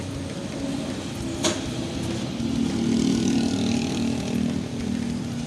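Arc welding a broken Suzuki Baleno exhaust pipe: a low, steady buzz that grows louder in the middle, with one sharp crack about one and a half seconds in.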